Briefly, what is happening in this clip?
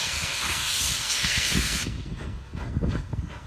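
Steam locomotives 1450 and 7714, a GWR 14xx 0-4-2 tank and a GWR 57xx pannier tank, setting off.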